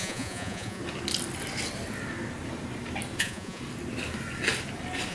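Wet squishing and chewing sounds of hand-eating: rice being mixed with dal and vegetables by fingers on a steel plate and chewed, with a few short sharp clicks, one about three seconds in and two near the end.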